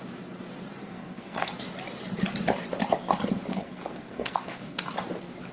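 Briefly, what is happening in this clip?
English bulldog chewing and smacking its mouth.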